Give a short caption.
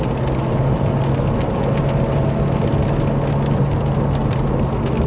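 Vauxhall Corsa driving on a wet road in the rain: a steady engine hum that shifts in pitch a few times as engine speed changes, under a constant hiss of tyres on wet tarmac and rain.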